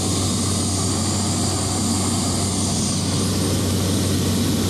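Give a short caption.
Light aircraft's propeller engine droning steadily, heard from inside the cabin of a high-wing plane in flight.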